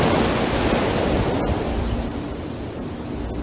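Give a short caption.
Small waves breaking and washing up a sandy beach.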